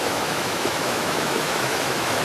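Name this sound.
waterfall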